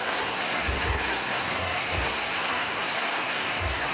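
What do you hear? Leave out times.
Steady rushing hiss with irregular low thumps underneath.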